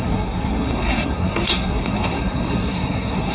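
Trading cards handled by hand as a pack is gone through, the cards sliding against each other: soft rustles and a few crisp clicks, over a steady low hum.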